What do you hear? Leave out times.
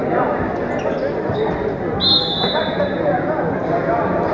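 Handball being bounced and played on an indoor court.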